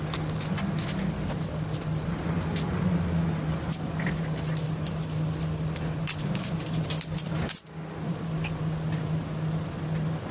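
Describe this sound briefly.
A steady low machine hum with scattered small clicks and knocks from a bar clamp and wood being handled on a bending jig.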